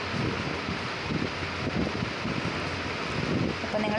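Fabric being handled and worked through a domestic sewing machine: soft rustling with irregular light knocks from the machine and fabric, over a faint steady low hum.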